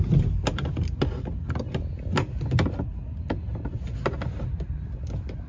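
Scattered clicks and knocks of hands and a tool working the plastic flange of a car's in-tank fuel module and its lines, with one sharp knock about two and a half seconds in, over a steady low hum.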